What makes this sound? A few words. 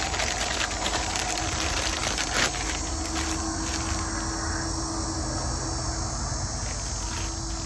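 plastic bag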